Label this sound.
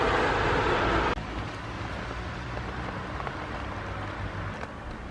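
traffic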